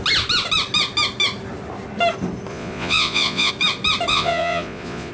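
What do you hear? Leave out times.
Squeaky dog toy being chewed by puppies, giving quick runs of short high squeaks in three main bursts with a few single squeaks between.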